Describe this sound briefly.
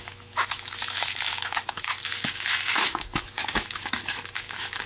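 Foil Pokémon booster pack wrappers being torn open and crinkled by hand, in irregular rustling bursts with a few sharp crackles.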